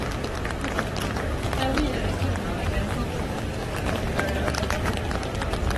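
Footsteps on a wet city sidewalk, with many short irregular taps, over a steady low rumble of street noise and indistinct voices of passers-by.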